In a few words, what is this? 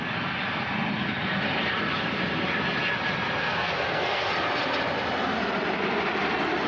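jet airliner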